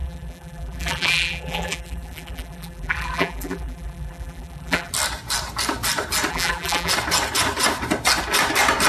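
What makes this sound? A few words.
ratchet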